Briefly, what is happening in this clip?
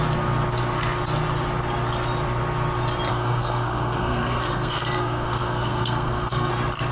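Eating sounds close to a clip-on microphone: soft chewing and a few light clicks of a fork on a plate, over a steady electrical hum.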